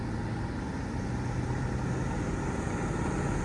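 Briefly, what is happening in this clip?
Opel Vectra C 1.9 CDTI 150 hp turbodiesel engine under full-throttle acceleration, heard from inside the cabin. The engine note climbs and drops back at each gear change.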